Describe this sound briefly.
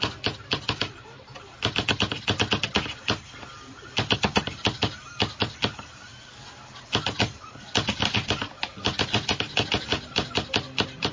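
Chef's knife rapidly chopping green chilies on a wooden cutting board.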